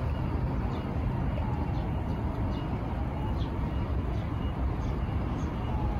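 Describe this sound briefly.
Waterfront industrial ambience: a steady low rumble, with a faint regularly repeating high beep and a few short faint chirps over it.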